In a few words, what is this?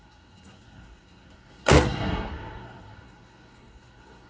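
car door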